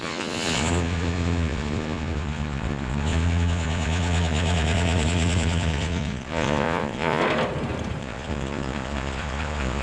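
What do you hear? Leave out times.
Engine of a lowered square-body pickup truck running while the truck moves, its revs rising and falling with a couple of sharper surges.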